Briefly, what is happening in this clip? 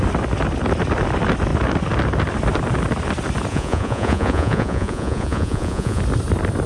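Steady wind rush and low rumble from a pickup truck on lake ice, heard through the open driver's window.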